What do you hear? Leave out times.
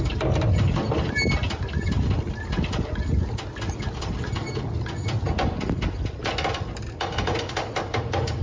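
Hand-cranked cable winch of a small pontoon ferry being worked to pull the ferry across the river, with a regular clicking from the winch and occasional louder clunks.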